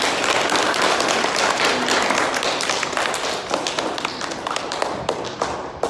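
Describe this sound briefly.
Audience applauding.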